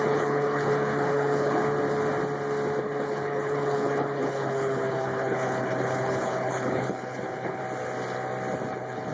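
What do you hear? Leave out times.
Small outboard motor running steadily while the boat cruises, with wind on the microphone.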